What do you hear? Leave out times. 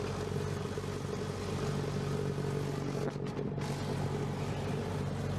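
Cessna 172's piston engine and propeller running loud in the cockpit.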